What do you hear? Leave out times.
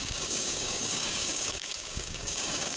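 Footsteps crunching and sliding on loose scree, with small stones clicking and clattering.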